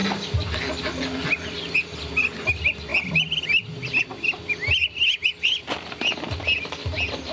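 Ducklings peeping: a continuous stream of short, high cheeps, many overlapping, over a rustle of movement with a few low knocks.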